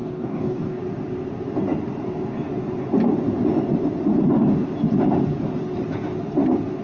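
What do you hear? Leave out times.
Seibu 001 series Laview electric train running along the line, heard from the front of the train.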